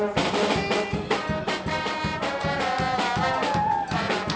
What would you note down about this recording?
Next to the Capucins market place, two medecine students fanfares, from Reims and Bordeaux, gathered to play more than one hour and brightened up this cloudy day. [Tech.info], Recorder : Tascam DR 40, Microphone : internal (stereo), Edited on : REAPER 4.611